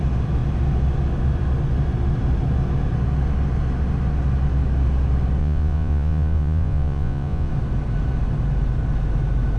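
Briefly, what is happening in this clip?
Steady low rumble of a car driving slowly through a road tunnel, heard from inside the cabin: engine and tyre noise.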